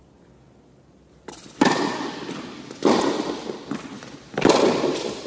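Tennis ball struck hard by a racket on a serve about one and a half seconds in, just after a lighter tap, then two more sharp ball strikes over the next few seconds, each ringing out in the echo of a large indoor tennis hall.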